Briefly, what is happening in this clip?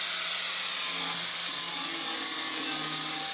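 A steady high insect chorus.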